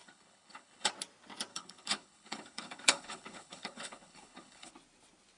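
Screwdriver turning a Torx screw into the steel covering plate of a PC case: a run of small, irregular metal clicks and ticks as the bit works in the screw head and the screw threads in.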